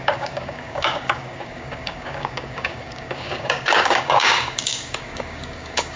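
Hard plastic clicks and clacks as an old battery pack is worked free of its catch and lifted out of a Xiaomi robot vacuum mop's battery compartment. The loudest cluster of clacks comes about three and a half to four and a half seconds in.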